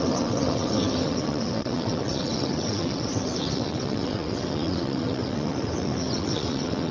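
Steady, low background noise of the open mosque courtyard during a pause in the chanted Quran recitation, with a few faint high chirps.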